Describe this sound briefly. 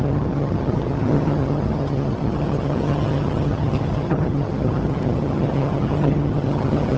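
Boat engines running through rough surf, with waves crashing and wind buffeting the microphone.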